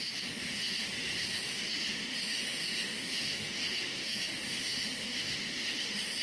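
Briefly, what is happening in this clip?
Night chorus of crickets chirping steadily in dense, rapid pulses.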